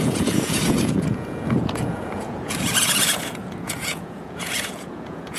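Small RC rock crawler's electric motor and gearbox whining in short stop-start bursts of throttle, its rubber tyres scrabbling over loose dirt and twigs.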